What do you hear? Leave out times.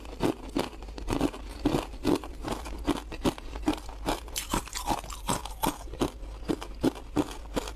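Ice cubes being bitten and chewed.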